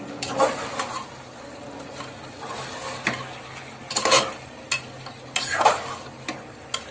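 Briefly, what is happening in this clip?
Beef frying in an aluminium pressure cooker with a steady sizzle, while a metal spoon stirs the meat and clinks and scrapes against the pot.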